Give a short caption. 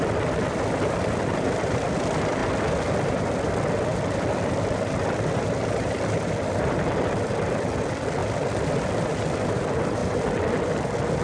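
A vehicle driving on a slushy, snow-covered road.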